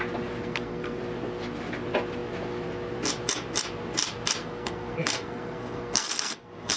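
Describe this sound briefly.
MIG welder tack-welding the steel of a 1974 Triumph TR6's rear wheel well in short bursts of arc noise.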